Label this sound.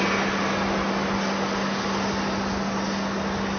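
jet engine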